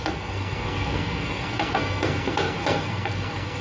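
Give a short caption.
Electric mixer grinder running with a steady low hum as it grinds soaked red chillies, garlic, ginger and ice cubes in its steel jar.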